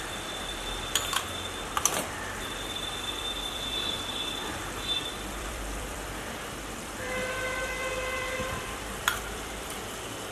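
A few sharp clinks of a steel cup and slotted spoon against the cast-iron pan over a steady background noise. A vehicle horn sounds once for about a second and a half near the end.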